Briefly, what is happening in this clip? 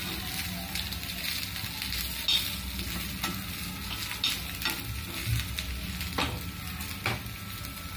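Semolina-coated potato slices sizzling in oil on a flat tawa, with a steady hiss.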